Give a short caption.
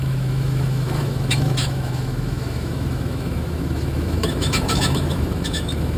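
Solid-axle-swapped Chevy S10 Blazer's engine running steadily, heard through its hood, while the truck works up a rough dirt trail.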